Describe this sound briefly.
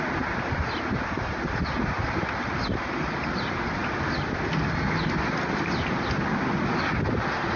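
Outdoor ambience: a steady hum of distant traffic.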